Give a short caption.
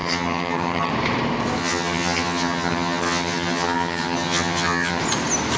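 A steady machine running while wet concrete is raked and spread over a steel rebar mesh, with repeated short clicks and scrapes of tools in the concrete.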